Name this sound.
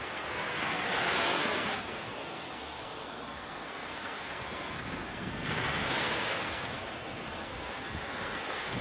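ocean waves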